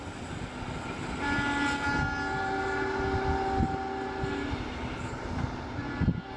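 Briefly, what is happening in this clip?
Indonesian Railways diesel locomotive's multi-tone air horn sounding Semboyan 35, the horn signal, as a chord.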